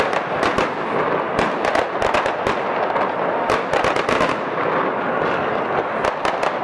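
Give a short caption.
Aerial fireworks going off in quick succession.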